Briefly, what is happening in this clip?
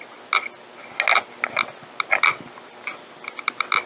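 Irregular scratchy clicks and rubbing of jacket fabric and fishing gear against a chest-mounted action camera, in uneven clusters with short gaps, as a baitcasting rod and reel are handled.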